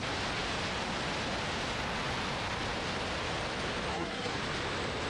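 Small JetCat model-jet gas turbine in an RC car running at high power during a speed run: a loud, steady jet roar with a thin, faint high whine above it.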